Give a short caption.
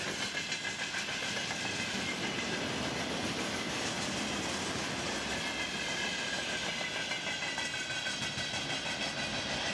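Freight train wagons (tank containers and tank cars) rolling past: a steady rumble of steel wheels on rail with clickety-clack over the rail joints, and wavering high ringing tones above it.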